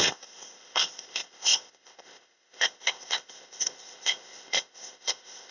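Brush scraping dust and grime off the heating plate of a Philips steam iron: a string of short, irregular scratching strokes, with a brief pause near the middle.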